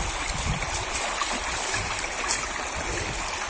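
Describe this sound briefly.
Shallow, fast-flowing small river rushing steadily over a riffle.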